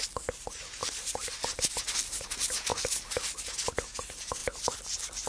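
White rubber gloves rubbing and flexing on hands moving close to the microphone: a continuous rustling with frequent small clicks and snaps of the rubber.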